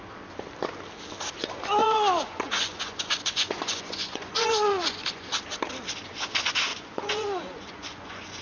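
A tennis rally: several sharp pops of the ball coming off the racket strings, a second or so apart, with shoe scuffs on the hard court. Three short cries that rise then fall, the loudest sounds here, fall close to the strokes, like players grunting as they hit.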